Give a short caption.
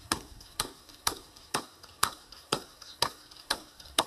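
Hammer blows on a reused rusty nail in a wooden swing-frame pole.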